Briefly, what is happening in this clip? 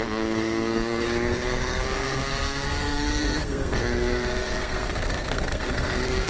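Yamaha F1ZR's 110 cc single-cylinder two-stroke engine running hard under way, its pitch climbing as it revs out and dropping back several times, as at gear changes.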